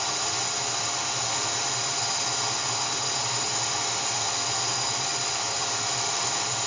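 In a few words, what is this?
vacuum cleaner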